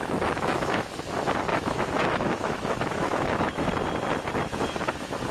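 Wind buffeting the microphone and the rushing road noise of a vehicle driving on a wet highway, heard from inside the vehicle. The noise is gusty and uneven, with a brief dip about a second in.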